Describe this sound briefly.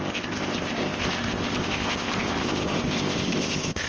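Six-wheeled electric ride-on toy car rolling over a gravel road, its plastic wheels crunching and rattling on the stones.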